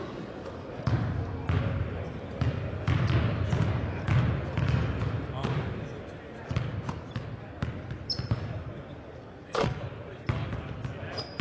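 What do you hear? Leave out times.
Basketballs bouncing on a hardwood gym floor in irregular dribbles and bounces as players warm up, over indistinct crowd chatter in the large gym.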